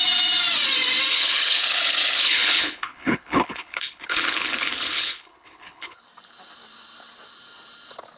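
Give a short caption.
Cordless drill boring into a slice of white birch log.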